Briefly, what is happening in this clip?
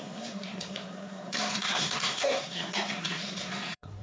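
A cat and a dog scuffling.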